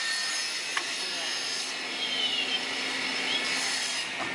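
HS455Q automatic aluminum profile cutting machine with its circular saw running, giving a steady whine and hiss with a low hum. The hum drops away near the end.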